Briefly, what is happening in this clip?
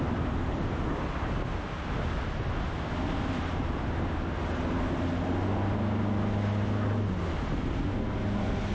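Baysport 600 Offshore's outboard engine running under way through rough surf, its pitch rising and falling several times, over the rush of wind and water against the boat.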